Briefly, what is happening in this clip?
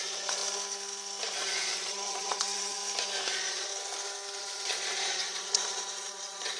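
Small electric gear motor of a motion-activated plastic owl bird scarer whirring as it flaps the wings.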